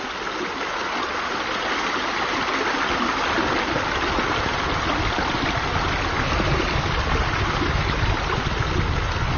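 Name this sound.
rushing noise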